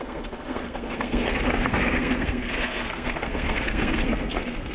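Mountain bike riding down a loose, rocky dirt trail: a steady rush of tyre noise over dirt and rock, with many small rattles and knocks from the bike, getting louder about a second in.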